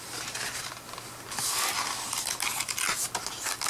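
Cardboard album packaging being handled and opened: a light rustle and slide of the slipcover and hardcover, then a few sharp clicks and taps near the end, the loudest about three seconds in.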